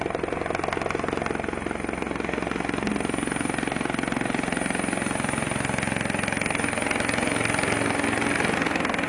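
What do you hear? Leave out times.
Bell 412 helicopter hovering and descending to land: a steady, loud rotor and engine noise with a thin high turbine whine above it.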